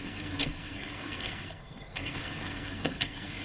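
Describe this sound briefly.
Two small geared DVD-drive sled motors whirring as they drive their carriages. Each motor is switched on and off every few milliseconds by an Arduino motor shield to set its speed. The whirring stops briefly a few times, with sharp clicks throughout.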